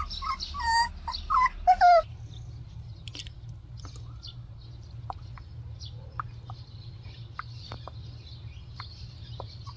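A puppy whining in a run of short, high-pitched yips that glide up and down, the loudest at the end of the run about two seconds in. After that there are only faint scattered ticks and a soft outdoor hiss.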